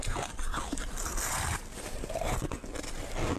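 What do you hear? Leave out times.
Close-miked biting and chewing of porous refrozen shaved ice, a dense run of crisp crunches and crackles throughout.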